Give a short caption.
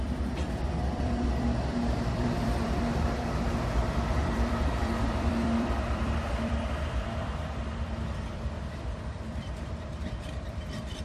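Norfolk Southern diesel freight locomotives passing close by.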